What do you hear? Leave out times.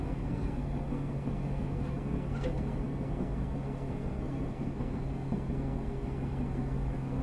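Interior running sound of a 103 series electric train, taken in motor car MoHa 103-385 above its traction motor: a steady rumble of wheels on rail with a humming motor-and-gear tone.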